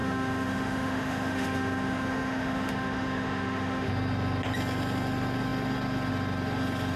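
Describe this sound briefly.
TIG welding arc on an exhaust manifold flange: a steady electric hum and hiss from the welder as it fuses a fastener head onto the flange without filler rod.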